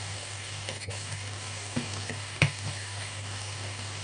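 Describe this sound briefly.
Chicken pieces frying in hot oil in a nonstick pan: a few clunks.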